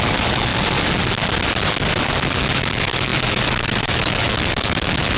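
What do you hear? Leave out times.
Onboard recording of a Ducati 888's V-twin racing engine at speed, largely buried under loud, overdriven wind rush on the microphone.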